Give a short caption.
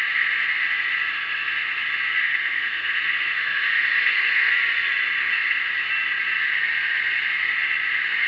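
1987 Arctic Cat Cougar snowmobile's two-stroke engine running at a steady cruising pace, its pitch drifting gently up and down.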